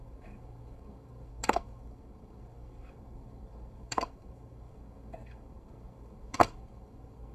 Sound effects > Objects / House appliances
OBJFash-Blue Snowball Microphone, MCU Sunglasses, Pick Up, Set Down Nicholas Judy TDC
Sunglasses being picked up and set down.